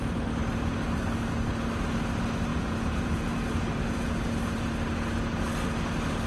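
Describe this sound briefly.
Ship crane's engine running steadily with a constant hum.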